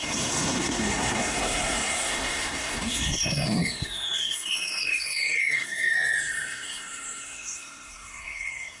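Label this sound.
jet turbine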